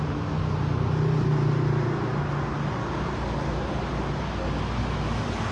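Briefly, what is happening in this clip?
Street traffic: vehicle engines running and passing on the road.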